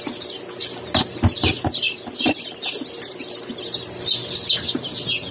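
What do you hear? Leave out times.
A crowd of newly hatched chicken chicks peeping loudly and continuously in high, rapid chirps.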